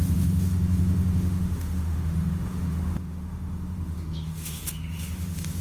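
Domestic calico cat purring close to the microphone: a steady, low, rapidly pulsing rumble.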